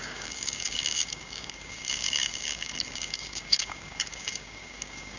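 A small blade scraping hardened 3D-pen plastic off a flat plate: two scratchy scraping strokes, then a few light clicks.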